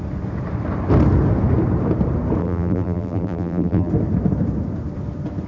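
Thunderstorm soundscape played over the presentation: rolling thunder over a rain-like hiss, with a sudden louder clap of thunder about a second in that rumbles on.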